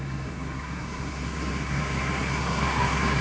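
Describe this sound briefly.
2003 Chevrolet Trailblazer's 4.2-litre inline-six idling steadily just after a water pump replacement, with a faint whine that slowly falls in pitch; no grinding, and the owner judges that it sounds good.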